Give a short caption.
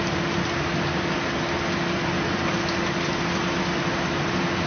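Kitchen range hood fan running steadily: an even hiss with a constant hum under it.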